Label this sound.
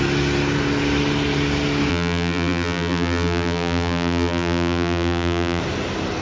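diesel truck engine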